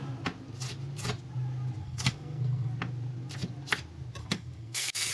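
Knife cutting bird's-eye chilies on a wooden cutting board: about ten sharp, irregular taps. Near the end it changes abruptly to the steady sizzle of pieces of tuna frying in oil in a pan.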